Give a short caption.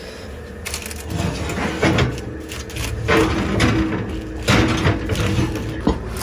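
A baked pie in a ceramic dish being taken out of the oven with oven mitts: sharp knocks and clatters of the dish against the metal oven rack, about six in all, over a steady low hum.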